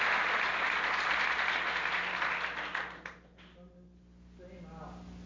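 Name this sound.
applause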